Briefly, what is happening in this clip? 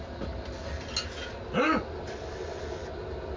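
Steady low drone of a boat's engine-room machinery running, with a few faint clicks.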